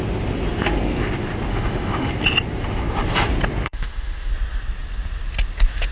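Wind rumble and road noise on a bike-mounted action camera while cycling, with a few light clicks and rattles. An abrupt break about three and a half seconds in leaves a thinner rumble.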